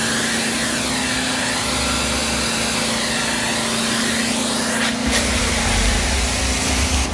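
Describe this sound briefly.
Carpet steam-cleaning extraction wand spraying and sucking water from carpet as it is pushed and pulled. A loud steady suction hiss rides over the extraction machine's steady hum, and the hiss swells and sweeps in pitch with each stroke of the wand, with a few sharp clicks along the way.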